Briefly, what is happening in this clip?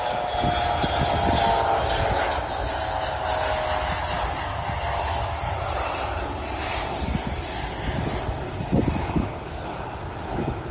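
Bombardier CRJ-900 regional jet taking off, its two rear-mounted turbofans running at takeoff power.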